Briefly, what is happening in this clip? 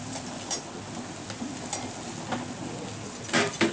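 Skewered eel fillets sizzling and crackling over a charcoal grill, with scattered sharp clinks as the skewers are turned and knocked against the grill.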